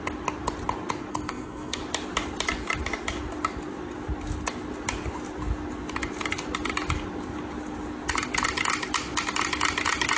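Tint brush tapping and scraping against a plastic hair-colour bowl while mixing cream hair dye with developer: irregular clicks, with a denser flurry of quick taps near the end.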